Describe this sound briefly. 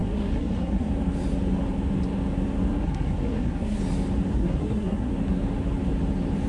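A truck's engine idling, heard from inside the parked cab as a steady low hum with a constant tone.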